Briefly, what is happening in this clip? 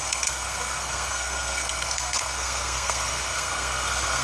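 Vietnam Railways D11H diesel-hydraulic locomotive approaching with a freight train: a steady low engine hum and a thin steady whine, slowly growing louder.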